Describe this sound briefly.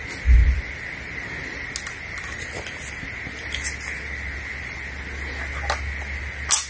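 Scattered clicks, taps and short scrapes of hard plastic being handled as a battery pack of 18650 cells is worked out of a handheld vacuum's plastic housing.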